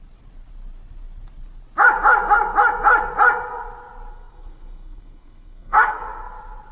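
A dog barking: a quick run of six barks about two seconds in, then one more bark near the end, each trailing off in an echo.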